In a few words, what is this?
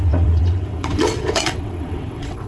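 food containers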